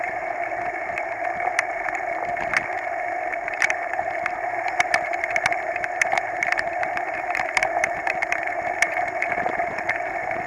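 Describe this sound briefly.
Heavy rain and rushing wind on a mountain bike's handlebar-mounted camera riding through a downpour: a steady, loud hiss broken by many scattered sharp taps.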